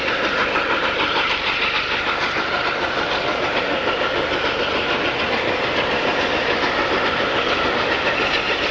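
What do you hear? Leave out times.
Unrebuilt Bulleid Battle of Britain class three-cylinder 4-6-2 steam locomotive and its train.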